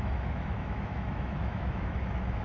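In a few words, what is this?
locomotive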